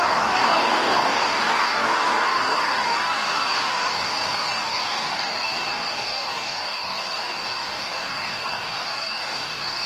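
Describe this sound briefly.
Distant jet noise from a Rockwell B-1B Lancer's four turbofan engines.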